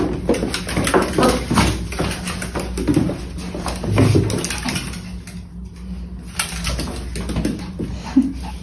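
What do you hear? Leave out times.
A Pomeranian and two Dalmatian puppies playing together on a tiled floor, with scuffling, scattered clicks and knocks, and a few brief dog vocalisations.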